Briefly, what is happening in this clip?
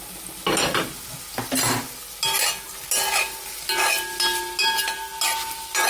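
Diced carrots and bell peppers sizzling in an old, well-worn pot as they are stirred, with the spoon knocking and scraping against the pot many times.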